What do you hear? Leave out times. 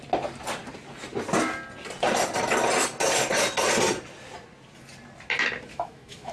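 Kitchenware being handled: scattered knocks and clinks of pots and utensils.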